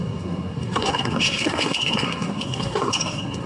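Tennis serve and rally on a hard court: sharp racket-on-ball hits, the first about half a second in, with ball bounces and short, high shoe squeaks between the shots.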